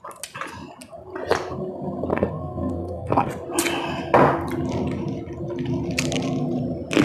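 Close-miked wet chewing and mouth sounds from eating, broken by several sharp clicks, the loudest about four and a half seconds in. Near the end comes a crisp bite into a whole cucumber.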